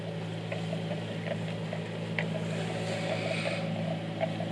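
A small engine running steadily nearby, giving an even low hum, with faint distant voices over it.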